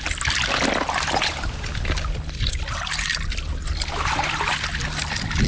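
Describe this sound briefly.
Shells crunching and clinking underfoot on a shell-covered beach, in irregular clusters of sharp clicks, over a steady low rumble.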